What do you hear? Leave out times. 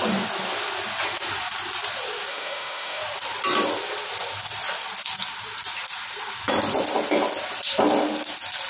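Batter-coated green chillies (mirchi bajji) deep-frying in hot oil in a metal kadai: a steady sizzle full of small crackles and pops. Now and then a perforated slotted spoon knocks and scrapes against the pan as the fritters are turned.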